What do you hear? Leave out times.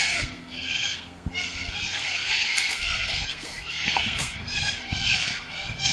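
Birds calling.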